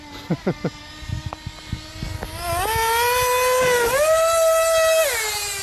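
Small nitro-powered RC buggy engine idling with a few quick blips, then revving up to a loud, high-pitched whine about two and a half seconds in. The pitch climbs again a second later, holds, and drops back near the end.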